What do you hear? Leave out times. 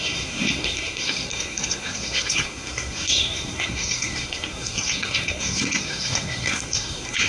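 A cat chewing and licking up small pieces of soft food from a plate, close up: a faint, irregular run of small wet clicks and smacks from its mouth.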